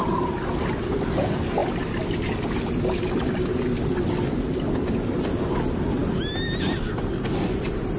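Namib desert horse whinnying briefly about two-thirds of the way through, over steady desert wind noise.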